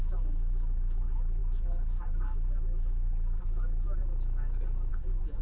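Motorhome engine idling while parked: a loud, perfectly steady low drone.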